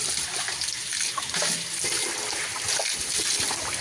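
Water thrown by hand from a bucket against a tractor's rear tyre: a few irregular splashes, with water trickling and dripping in between.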